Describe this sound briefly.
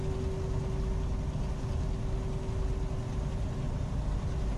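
Semi-truck cab at highway cruising speed.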